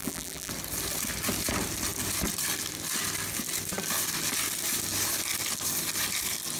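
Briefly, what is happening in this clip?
Clear plastic food-prep gloves crinkling and rustling as hands knead and press glutinous rice dough in a glass bowl.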